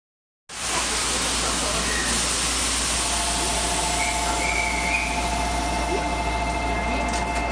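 Steady hum and hiss inside a Shonan Monorail car standing at the platform, starting abruptly about half a second in. Two steady tones sound from about two and a half seconds in and stop just before the end.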